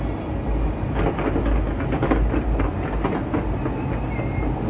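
Fireworks going off: a steady low rumble of booms, with a run of rapid crackling from about one to three and a half seconds in.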